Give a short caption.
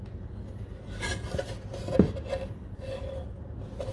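A sanded timber panel from an old wooden toolbox is handled and turned over on a workbench.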